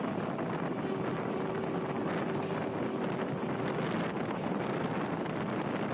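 Passenger train running at speed, heard from on board: a steady loud rumble and rush of air, with wind buffeting the microphone. A faint steady whine sounds for a few seconds near the start.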